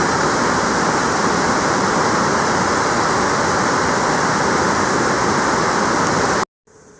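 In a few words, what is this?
rushing noise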